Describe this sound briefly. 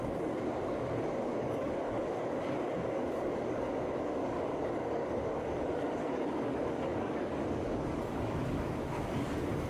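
Inside a Bombardier-built R62A New York subway car running at speed: a loud, steady rumble and rush of wheels on rail and tunnel noise, with a faint steady tone above it.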